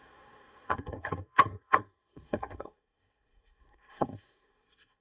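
Wooden knocking: a quick run of about eight sharp knocks over two seconds, then a single knock a moment later.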